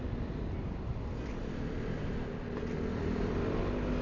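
Bored-up Yamaha NMAX scooter's single-cylinder engine pulling through its CVT, fitted with a new SRP sliding sheave, as the scooter speeds up; a steady drone that climbs slightly in pitch over a heavy low rumble.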